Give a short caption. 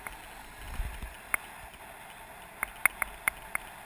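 Mountain bike riding along a paved road: steady wind and tyre noise with low gusty rumbles, and many irregular sharp clicks and rattles throughout.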